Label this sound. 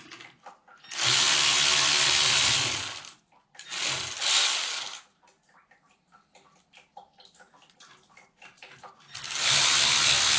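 power drill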